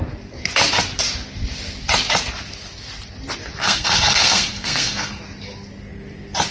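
Scattered airsoft gunfire: sharp snapping shots, singly and in pairs. A denser string of shots comes about three and a half seconds in, and two more shots come near the end.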